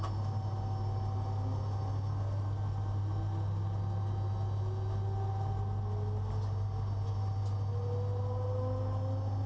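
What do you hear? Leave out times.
Cab noise of a BDZ class 45 electric locomotive under way: a loud, steady deep hum with several whines slowly rising in pitch as the train gathers speed, and a few sharp clicks.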